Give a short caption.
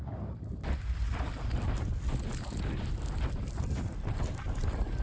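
Rushing wind and spraying snow on a snowboarder's camera during a fast descent through powder, with wind buffeting the microphone.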